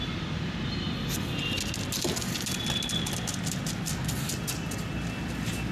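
A Labrador's claws clicking and tapping on a tiled floor as it runs after a ball, with a louder knock about one and a half seconds in. Underneath is a steady low background rumble.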